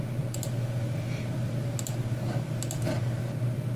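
Three quiet computer mouse clicks, each a quick double tick of button press and release, about a second apart, over a faint steady low hum.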